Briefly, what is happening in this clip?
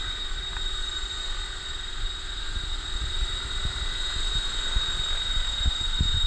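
Radio-controlled scale Bell 47 model helicopter hovering: a steady high-pitched motor and rotor whine, with low gusts of rotor wash buffeting the microphone.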